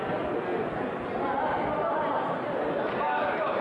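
Indistinct chatter of several spectators' voices in a school gymnasium.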